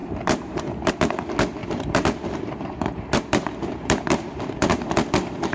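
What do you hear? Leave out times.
Fireworks display.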